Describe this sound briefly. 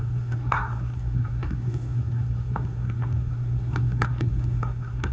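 A young rabbit chewing dry food pellets eaten from a hand, heard close up as a steady run of small crunchy clicks.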